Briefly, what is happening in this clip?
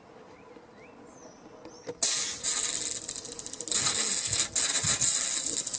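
Motion-activated water-cannon sprinkler firing: a hissing spray with rapid ratcheting clicks as the head sweeps.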